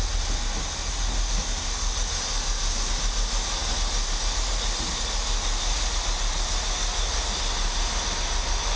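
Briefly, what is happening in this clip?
Networker Turbo diesel multiple unit running through the platform.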